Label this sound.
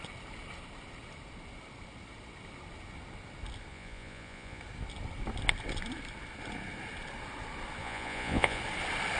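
water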